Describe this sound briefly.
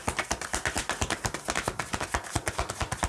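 Tarot deck being shuffled in the hands.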